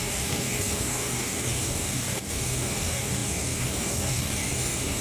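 Forklift engine running steadily at idle, a low hum under a constant hiss, with a momentary drop about halfway through.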